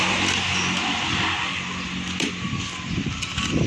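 A steel digging bar jabbed into hard, stony soil: a sharp clink about halfway through, then a run of crunching and scraping of earth and stones near the end.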